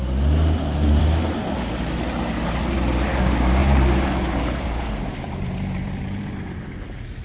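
A 4x4 off-road vehicle's engine revving as it pushes through mud and water, its revs rising and falling a few times. A rushing, splashing noise from the wheels grows, peaks about three and a half seconds in, then fades.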